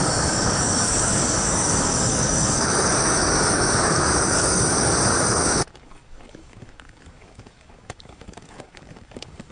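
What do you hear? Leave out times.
Screw-on gas canister camping stove.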